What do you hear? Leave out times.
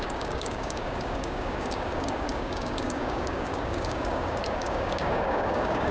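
Heavy rain falling, with many sharp ticks of single raindrops striking a nearby surface over a steady wash of rain noise that swells and eases.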